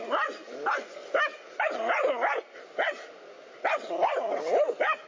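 Dogs barking and yelping in rapid, excited bursts at a snake they are confronting, about two to three barks a second with a short lull a little past the middle.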